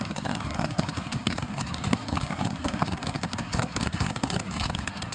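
Modified-class pulling tractor's engines running loud and steady, with a dense crackle from the exhaust.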